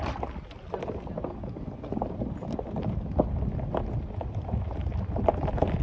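Horse's hooves clopping irregularly on a stony dirt track, as sharp knocks over a steady low rumble.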